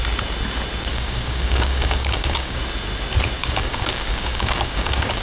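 Computer keyboard being typed on: short key clicks in irregular little runs, over a steady low hum and hiss.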